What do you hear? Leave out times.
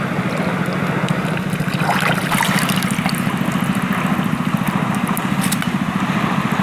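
Seawater trickling and dripping off a squid as it is cleaned and rinsed by hand at the water's edge, with several short splashes, over a steady background wash.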